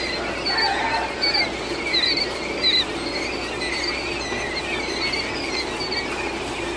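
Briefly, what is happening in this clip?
A brood of week-old quail chicks peeping: many short, high chirps overlap.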